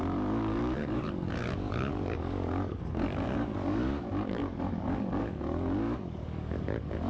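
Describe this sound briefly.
ATV engine revving up and down repeatedly, with some clattering.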